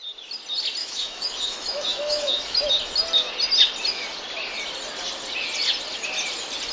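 Several birds chirping and singing over a soft outdoor hiss, fading in from silence just after the start: many short high chirps with some lower, curving calls among them.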